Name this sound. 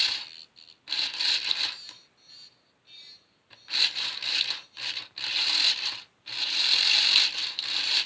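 toy motor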